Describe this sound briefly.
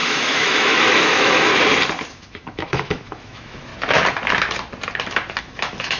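Hard wax beads poured from a plastic bag into a wax warmer's metal pot.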